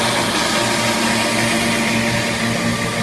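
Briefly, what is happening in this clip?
Pester automatic carton flipper running: a steady machine hum with several fixed tones under an even hiss.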